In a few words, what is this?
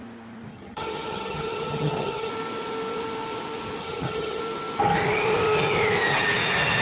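power tool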